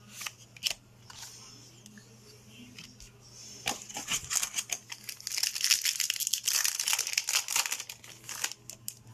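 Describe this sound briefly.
Yu-Gi-Oh trading cards being slid off a hand-held stack one at a time, with papery swishes and sharp little clicks as card rubs over card, busier in two stretches.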